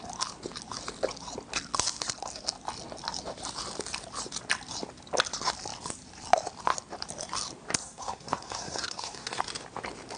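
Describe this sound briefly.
Close-miked biting and chewing of crunchy shell-shaped cola candies: a steady run of sharp cracks and crunches, one bite after another, with chewing in between.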